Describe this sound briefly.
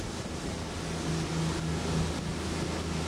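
A boat's engine running steadily under way, a low even hum, with water rushing past the hull and wind buffeting the microphone.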